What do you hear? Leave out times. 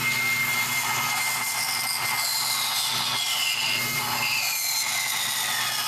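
Bandsaw ripping lengthwise through a thick mahogany board: steady motor hum under the blade's cutting noise.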